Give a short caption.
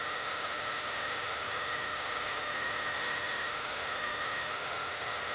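Handheld hair dryer running steadily, its fan blowing an even rushing hiss with a faint high whine, aimed at wet paint to dry it.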